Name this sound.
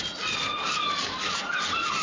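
paint roller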